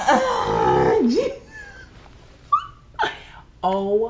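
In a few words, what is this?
woman's voice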